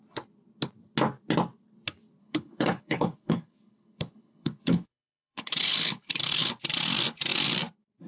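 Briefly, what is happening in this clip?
Small magnetic balls clicking and snapping against each other as they are pressed into rows and slabs by hand, in quick irregular runs of sharp clicks. A few longer noisy stretches break in.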